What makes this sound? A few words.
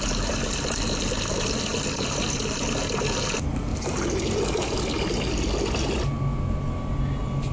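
water pouring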